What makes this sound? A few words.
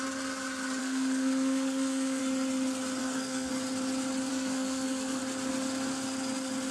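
grain crusher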